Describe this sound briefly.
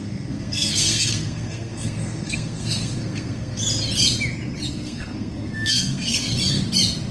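Small songbirds feeding on the ground chirp in short calls.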